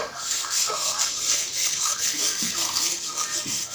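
Whiteboard being wiped clean of marker writing: a faint rubbing in quick repeated strokes.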